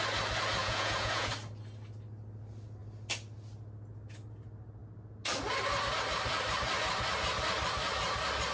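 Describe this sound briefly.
Small petrol engine on lawn or snow equipment running loud and steady over a low hum.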